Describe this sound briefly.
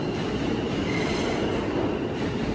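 R160 subway train running through the station at speed without stopping: a steady, loud rumble of steel wheels on the rails.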